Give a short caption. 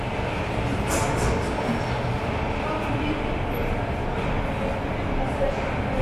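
Underground metro station ambience: a steady low rumble of a train running out of sight in the tunnels, with faint voices and a few footsteps on the stairs.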